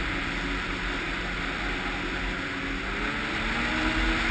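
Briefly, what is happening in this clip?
Snowmobile engine running at speed, its pitch rising and falling with the throttle, over rushing wind noise on the helmet microphone.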